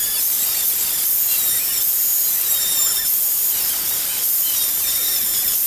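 Makita angle grinder running under load, its disc grinding down steel sheet-metal patch welds in a steady, high-pitched shriek with whining tones.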